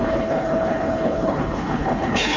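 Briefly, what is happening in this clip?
WDM-3A diesel-electric locomotive's ALCO 16-cylinder engine running steadily as it hauls a passenger train along the track, a whine wavering between two pitches over the engine rumble.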